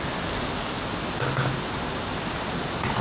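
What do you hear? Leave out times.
A quick run of sharp clicks.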